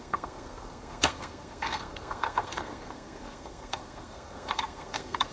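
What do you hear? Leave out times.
Irregular small clicks, taps and scrapes of a screwdriver and fingers working on the plastic and metal parts of a Sharp AR-M700 copier fuser unit.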